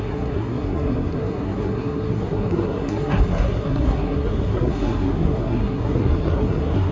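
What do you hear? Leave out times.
R188 subway car doors: the last note of the falling two-tone door chime.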